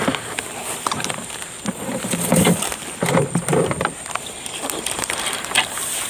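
Footsteps and rustling through grass and brush, with scattered knocks and clicks; the loudest is a single thud about two and a half seconds in.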